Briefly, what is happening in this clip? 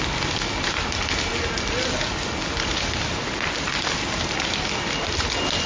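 Building fire crackling and popping: a steady rushing hiss broken by many sharp snaps at uneven intervals.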